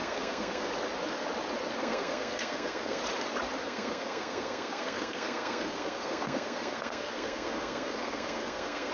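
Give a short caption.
Water flowing steadily.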